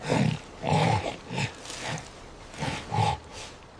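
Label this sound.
ape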